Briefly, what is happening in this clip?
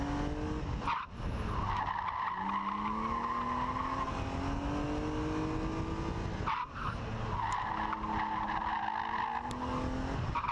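1998 BMW E36 M3's inline-six engine working hard on an autocross course.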